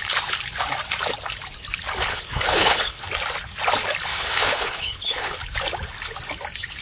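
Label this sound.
water splashing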